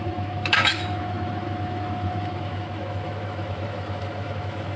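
A single sharp clink of kitchenware, metal or glass, about a second in, over a steady low hum.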